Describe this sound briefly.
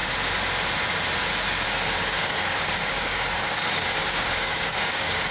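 Sandblasting cabinet's blast gun spraying beads of blast media at a rusty steel radio chassis to strip the rust.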